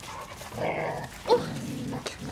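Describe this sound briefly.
Two dogs play-wrestling: irregular short play growls and grunts.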